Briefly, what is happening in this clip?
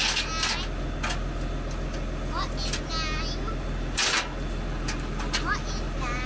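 Vehicle engine idling steadily.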